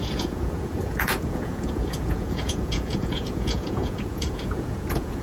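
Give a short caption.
Cat crunching dry kibble: faint, irregular crunches and clicks.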